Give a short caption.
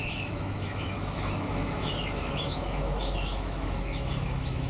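Many caged birds chirping and twittering over one another in quick, short, high calls, over a steady low rumble of background noise.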